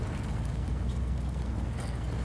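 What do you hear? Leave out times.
A vehicle towing a trailer drives along a road: a steady engine hum with road noise.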